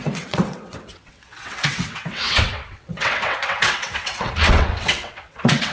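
Footsteps on a hard floor and a door being handled while walking through it, with a heavy, deep thump about three-quarters of the way in.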